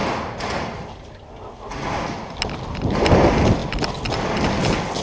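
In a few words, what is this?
movement noise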